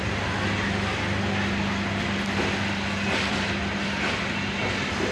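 Passenger train coaches rolling slowly along the platform track, a steady low hum under the noise of the wheels.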